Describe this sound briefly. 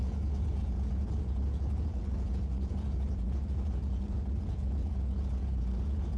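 Ford F150 drag truck's engine heard from inside the cab.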